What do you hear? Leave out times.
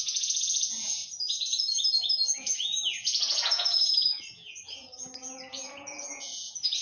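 Several caged finches, European goldfinches among them, singing at once: a continuous run of rapid, high twittering, trills and chirps, several birds overlapping.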